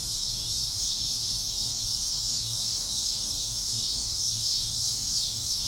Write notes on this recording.
Cicada noises in the backyard of my parents’ house over Labor Day weekend. At 1:14 I say “it’s humid out.”